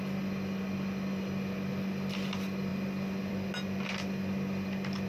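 A steady low hum, with a few light clicks and taps as a metal spoon and a baking-powder sachet are handled over a cooking pot; the sharpest click comes almost four seconds in.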